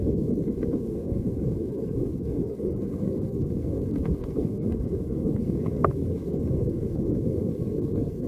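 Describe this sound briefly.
Steady wind noise on the microphone of a riding mountain biker's camera, over the rumble of the bike's tyres on a grassy dirt path, with a few faint clicks.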